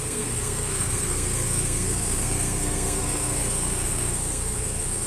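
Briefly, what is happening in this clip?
Long Island Rail Road M3 electric multiple-unit train rolling slowly into the platform and slowing to a stop. It makes a steady low rumble with a steady high-pitched hiss above it.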